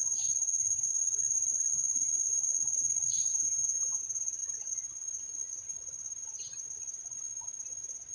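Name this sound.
insects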